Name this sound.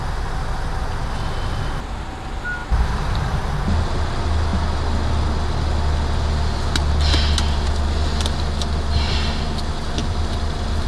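car engine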